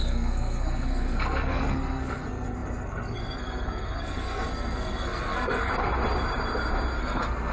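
Irisbus Citelis CNG city bus standing at a stop, its natural-gas engine idling with a steady low rumble heard from inside the cab. A few sharp knocks come a little past the middle and again near the end.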